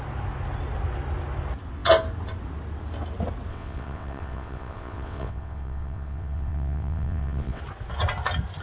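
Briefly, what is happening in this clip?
Metal clinks and clanks of hand tools against steel parts during repair work on a hydraulic track unit.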